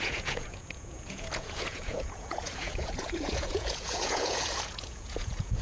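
A hooked fish splashing and thrashing at the water's surface near the bank, with the biggest burst of splashing a little after halfway. Light clicks and knocks from handling the rod and reel come and go around it.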